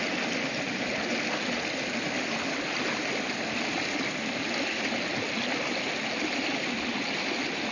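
River water flowing over rocks in a shallow pool, a steady rush of running water.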